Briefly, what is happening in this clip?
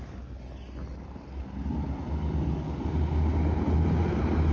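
Heavy diesel trucks, dump trucks among them, driving past one after another up a steep grade, their engines pulling hard under load.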